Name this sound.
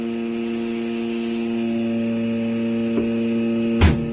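electrical hum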